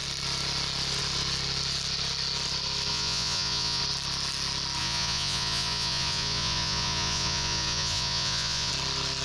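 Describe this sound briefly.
Rotary lawn mower's small engine running steadily under load as its blade cuts down potato tops.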